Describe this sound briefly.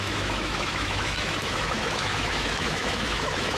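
Water pouring and splashing steadily into a koi tank from an inlet, a constant splashing trickle.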